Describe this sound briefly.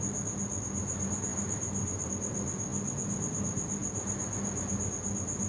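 A faint, continuous high-pitched insect trill with a steady low hum beneath.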